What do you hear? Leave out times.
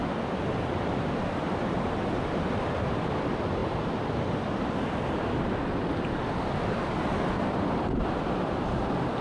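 Surf breaking and washing up on a sandy beach: a steady rush of waves mixed with wind.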